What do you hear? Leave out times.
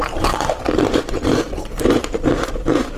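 Close-up biting and chewing of a porous pink carbonated ice block, a dense run of crisp crunches as pieces are bitten off and ground between the teeth.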